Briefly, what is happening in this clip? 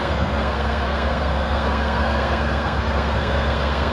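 Trans-Gesco TG475 tracked feller buncher running, its diesel engine droning steadily under a hydraulic whine that wavers in pitch as the cab tilt and boom are worked.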